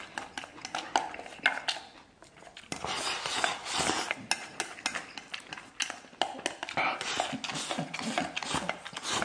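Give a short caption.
Close-up eating.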